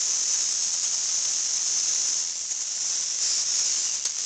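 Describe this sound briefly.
K'nex roller coaster model running, its plastic cars rolling along the tube track with a steady, loud, high hiss.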